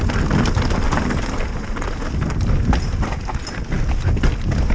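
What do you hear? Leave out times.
Mountain bike riding fast down a dirt trail: tyres rolling over loose dirt and stones, with many sharp rattles and knocks from the bike, and wind buffeting the action camera's microphone.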